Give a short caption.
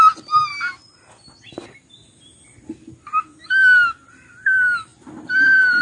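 A series of short, high, whining animal calls.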